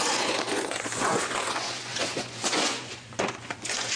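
Packaging crinkling and rustling: a plastic-wrapped metal plate being pulled loose from a foam insert and lifted out of a cardboard box, with many small crackles from the plastic sheeting.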